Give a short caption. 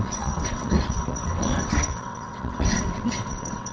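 Two small dogs playing rough on a couch.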